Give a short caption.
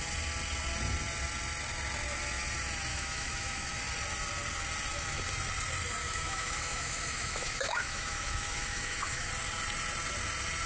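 Small Tamiya-type DC motor in a homemade mini fogging machine whirring steadily.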